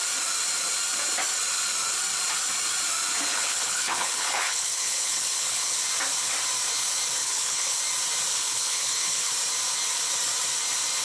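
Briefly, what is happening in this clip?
Cordless drill motor, trigger tied down, running steadily and a little fast as it drives a bead roller through a roller chain and sprocket, rolling beads into thin doubled-up aluminium sheet.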